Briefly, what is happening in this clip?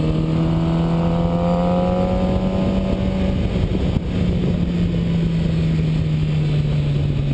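Motorcycle engine heard from on board with wind rush, running steadily at moderate revs.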